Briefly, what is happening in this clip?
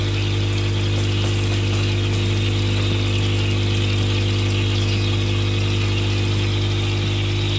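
Aquarium filter pump running with a low steady hum and a soft hiss of moving water.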